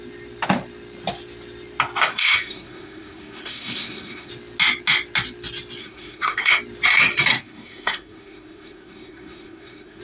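Paper towel rubbing and rustling on a freshly stained revolver grip panel as it is wiped down, in a string of short scrapes, with a few sharp clicks and knocks.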